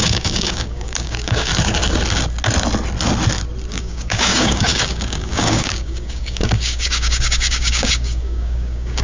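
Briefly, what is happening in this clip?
Fingers crushing dried baking-soda crumbles in a plastic tub: crisp, dense crunching and crackling, the crumbles dried for days until very crunchy.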